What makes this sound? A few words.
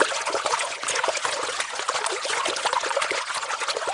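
water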